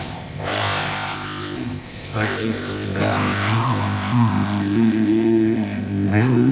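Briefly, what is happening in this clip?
Motocross bike engine revving hard around the track, its pitch climbing and dropping again and again as the rider accelerates, shifts and backs off for corners and jumps.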